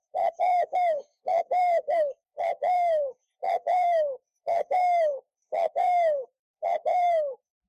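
Spotted dove cooing: a string of about nine short phrases roughly a second apart, each made of two or three falling coos.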